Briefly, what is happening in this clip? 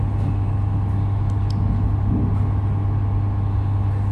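Steady hum of a running hand-held laser cleaning machine.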